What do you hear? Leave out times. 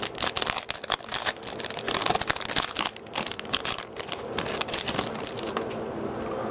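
Pokémon booster pack's foil wrapper crinkling and tearing as it is opened and the cards are handled.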